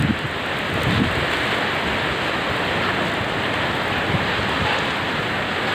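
Heavy wind-driven typhoon rain lashing the street in a steady hiss, with wind gusts buffeting the microphone briefly near the start.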